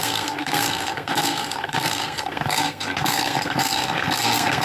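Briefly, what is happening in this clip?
Scratch-built half beam electromagnet engine running, a steady rhythmic clicking and clatter of its beam, contacts and flywheel over a steady hum. It is only just running, with dirty, grubby contacts and a loose, wobbly frame.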